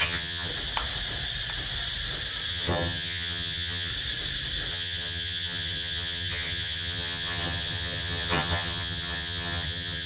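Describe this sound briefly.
Steady, continuous high-pitched chirring of insects, like crickets, with a few brief clicks and a soft thump scattered through it.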